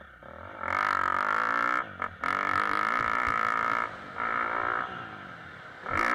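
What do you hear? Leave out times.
Motocross bike engine heard from a camera on the bike, revving in repeated bursts as the throttle opens and closes, its pitch rising and falling.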